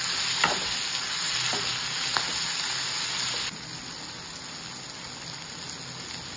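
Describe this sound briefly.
Chopped bottle gourd and onion sizzling in hot oil in an aluminium kadai, with a metal spoon clinking and scraping against the pan a handful of times as the vegetables are stirred.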